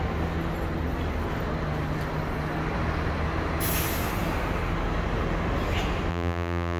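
Bus diesel engine running steadily with a deep rumble. About three and a half seconds in there is a short, sharp hiss of air-brake release, and a fainter hiss follows about two seconds later.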